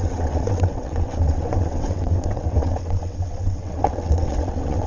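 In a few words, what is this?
wind noise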